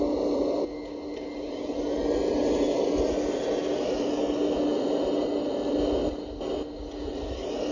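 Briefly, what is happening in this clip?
RC model Liebherr 970 excavator running.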